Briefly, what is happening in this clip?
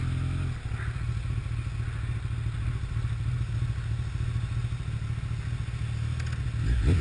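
Honda CBR1100XX Blackbird inline-four motorcycle engine running steadily as the bike rolls slowly through traffic.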